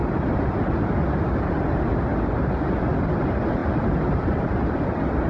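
Upper Falls of the Yellowstone River: a large volume of river water pouring over the brink, a steady deep rushing with most of its weight in the low end and little hiss above.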